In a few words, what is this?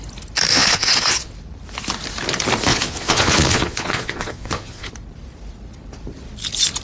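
plastic wrap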